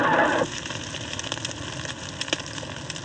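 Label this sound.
geese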